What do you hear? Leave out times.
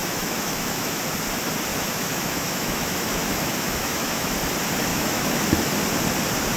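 Steady rush of water from a partly frozen creek and waterfall, slowly growing louder.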